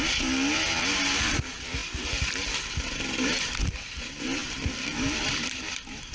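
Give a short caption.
Enduro dirt bike engine revving up and down repeatedly as it is ridden hard on a rough trail.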